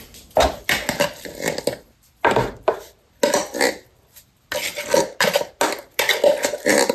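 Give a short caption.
A metal spoon clinking and scraping against open tin cans and hard plastic slow-feeder bowls as wet dog food is spooned out and pressed into the bowls. It comes in irregular bursts of clicks and scrapes with short pauses between.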